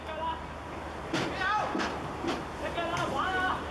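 Football players shouting to each other across the pitch, with three sharp thuds of the ball being kicked or headed. The two loudest come a little over a second in and at two seconds, and a fainter one just after three seconds.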